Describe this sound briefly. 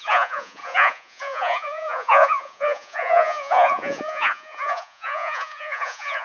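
A pack of rabbit hounds baying on a rabbit's trail, several dogs' voices overlapping almost without a break.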